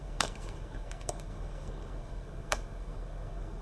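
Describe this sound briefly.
A few scattered, short, sharp clicks over a faint steady low hum: small hand-handling noises.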